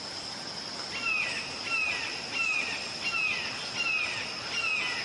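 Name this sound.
hawk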